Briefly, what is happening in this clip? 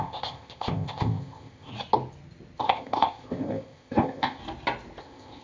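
Irregular clicks and taps of a spoon and fingers against a plastic funnel and bottle, as baking soda is scooped into the funnel and poked down its neck.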